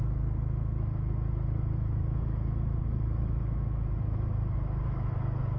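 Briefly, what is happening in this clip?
Motorcycle engine running steadily while the bike is ridden, heard from the rider's seat, an even hum with no change in engine speed.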